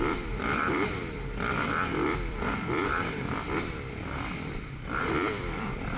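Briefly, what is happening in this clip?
A row of motocross bikes at the starting gate, their engines blipped over and over in quick rising-and-falling revs.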